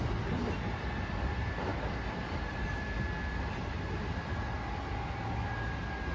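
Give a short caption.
Kintetsu 9000 series electric train running at speed, heard from inside the passenger car: a steady low rumble of wheels on rail with a faint whine over it, and a few brief knocks.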